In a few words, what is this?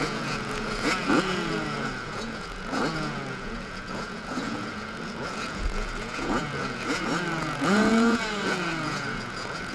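motocross bike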